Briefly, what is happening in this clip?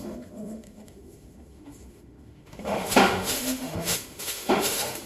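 Salt and coarse black pepper pattering out of a shaker onto raw beef short ribs, a steady hiss with a few ticks.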